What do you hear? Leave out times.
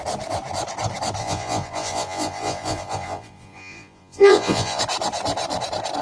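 Scratchcard being scratched off: rapid scraping strokes over the card's scratch-off coating.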